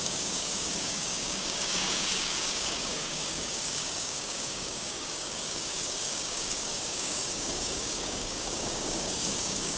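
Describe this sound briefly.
Steady rushing hiss of noise, like wind or a waterfall, even throughout with slight swells.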